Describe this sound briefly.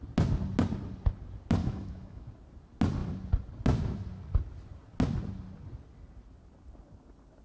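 Aerial firework shells bursting overhead.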